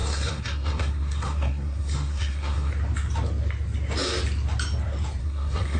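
Two people eating curry with chopsticks at close range: quiet chewing with faint clicks of chopsticks against bowls over a steady low hum, and one louder short mouth sound about three and a half seconds in.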